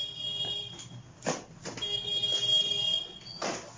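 Packing tape being pulled off a cardboard parcel, giving two high, steady screeches, about a second and a second and a half long, with short rasps of tape and cardboard between and after them.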